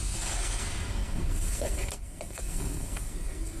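A steady airy hiss that cuts off about two seconds in. It is followed by a few sharp clicks and knocks as the centre console lid of the truck cab is unlatched and lifted open.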